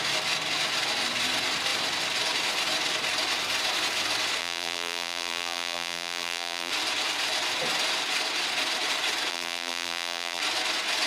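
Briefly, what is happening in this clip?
Steady, unbroken background noise of a busy street market, with indistinct voices of people around the stall.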